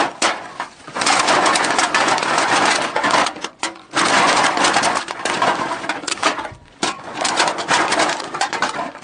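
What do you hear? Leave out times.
Cans being put into a bag: a continuous clatter of cans clinking and knocking against each other, with a few brief pauses.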